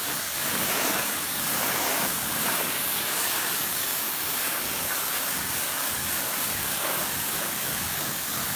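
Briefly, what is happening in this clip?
Karcher K7 pressure washer's high-pressure jet hissing steadily as it rinses snow foam off a car's bodywork and wheel.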